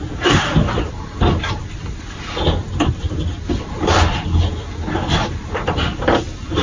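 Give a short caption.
Paperboard jigsaw puzzle pieces being slid, tapped and pressed together on a tabletop by hand: faint scattered clicks and rustles.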